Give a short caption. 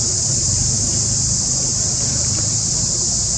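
Steady, unbroken high-pitched insect chorus, with a low rumble underneath.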